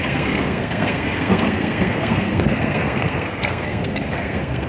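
Busy street traffic, with auto-rickshaws and cycle-rickshaws passing close and steady, irregular clattering and knocking.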